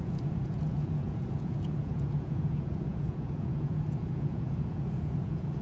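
Airliner cabin noise in flight: the steady low hum of the jet engines and rushing air, unbroken and fairly loud.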